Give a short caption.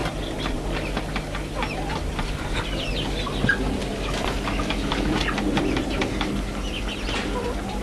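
Chickens clucking in a coop, with many small birds chirping in short high calls throughout. A couple of short knocks.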